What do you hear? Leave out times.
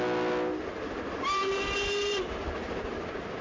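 Steady running and rail noise of steam locomotive 464.202 at speed, heard from its footplate.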